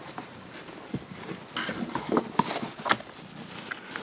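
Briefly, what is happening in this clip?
Cats feeding from plastic food packets in snow: rustling packaging and small knocks over a steady hiss.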